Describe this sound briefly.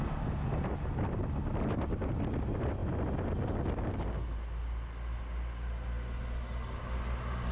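Auto-rickshaw (tuk tuk) engine running as it drives along, heard from inside the open cab, with road noise.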